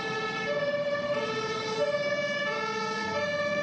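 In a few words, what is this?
siren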